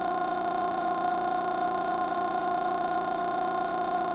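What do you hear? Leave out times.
A steady held drone of several pitches sounding together, unchanging in pitch and loudness.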